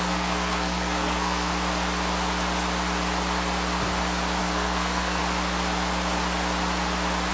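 Steady electrical hum with a constant hiss: background noise of the recording, with no other sound standing out.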